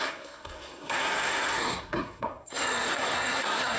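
Milwaukee M12 installation driver driving screws, with a clutch set to snug the fastener without over-tightening. It runs in two steady whining bursts, the first about a second long and the second about a second and a half, with the pitch dipping slightly under load.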